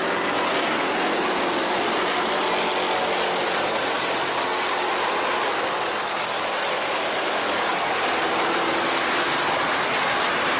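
Engines of a pack of Thunder Stock dirt-track stock cars running on the oval, many engines blended into one loud, steady roar.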